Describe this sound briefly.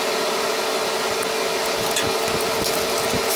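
Titanium 125 flux-core wire welder arc-welding a cracked steel joint, crackling and sizzling in three separate beads.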